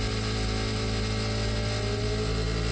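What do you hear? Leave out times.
Ducati Panigale 899's V-twin engine under way, its pitch climbing and dropping off at each gear change.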